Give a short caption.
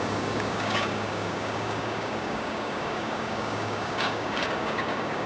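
Engine of a grapple-equipped demolition machine running with a steady low drone.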